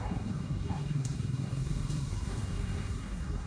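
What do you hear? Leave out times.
Low, steady rumble of motor-vehicle engines, with a few faint clicks.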